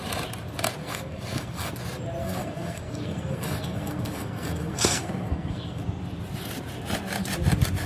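Kitchen knife sawing through the thick base of a peace lily leaf in a run of short rasping strokes, quickening near the end, with one sharp click about four and a half seconds in.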